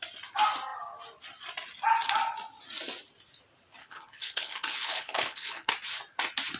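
Scissors snipping through folded paper in a series of short cuts, with the paper rustling. Two brief pitched sounds stand out about a half and two seconds in.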